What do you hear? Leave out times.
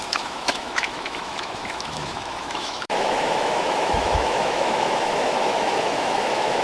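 Steady rush of river water running over stones, its level jumping up or down abruptly several times where the video is cut.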